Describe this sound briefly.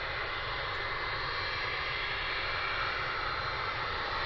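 Boeing 757-200 freighter's jet engines running at taxi power as it taxis for take-off: a steady rush of jet noise with a high-pitched whine.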